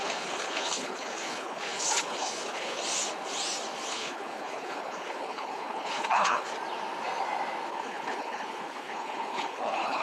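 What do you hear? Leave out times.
Soft rustling and scraping of nylon tent fabric and tarp, with scattered small knocks, as the damp tent floor is wiped dry by hand. A faint steady hum runs underneath.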